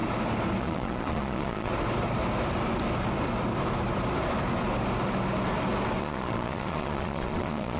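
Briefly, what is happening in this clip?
A road vehicle's engine and tyre noise while driving at steady speed: a constant low engine hum over a wide rushing road noise.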